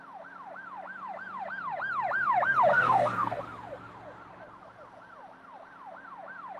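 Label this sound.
siren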